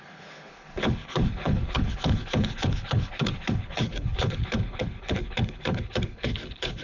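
Ice being scraped off a van's rooftop solar panel with quick, sharp strokes, about four a second. They start about a second in and slowly grow fainter.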